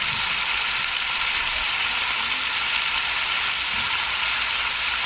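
Short ribs searing in hot oil and caramelized sugar in a large pot, a steady sizzle. This is the browning stage, with the meat freshly added to the caramel.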